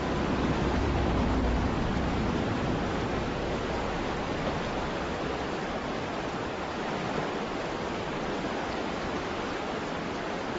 Sound effects > Natural elements and explosions
250710 20h21 Esperaza Bridge D46 Upstream MKE600
Subject : Recording the river from the D46 bridge. Looking upstream. Sennheiser MKE600 with stock windcover P48, no filter. Weather : Processing : Trimmed in Audacity.
11260, 2025, Aude, FR-AV2, Hypercardioid, July, MKE600, river, Shotgun-mic, Shotgun-microphone, Upstream, water